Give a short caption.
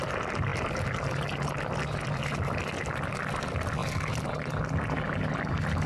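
Ginataang palaka, frog stewed in coconut milk, bubbling in a wok: a steady, dense crackle of small popping bubbles.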